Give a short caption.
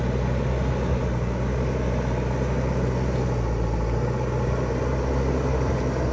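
JCB backhoe loader's diesel engine running steadily under load while its front loader bucket pushes and grades loose soil and stones.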